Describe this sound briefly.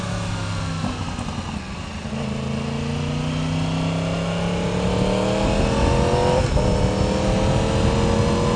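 Motorcycle engine accelerating hard through the gears.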